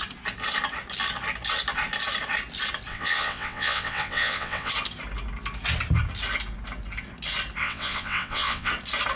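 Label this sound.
ratchet wrench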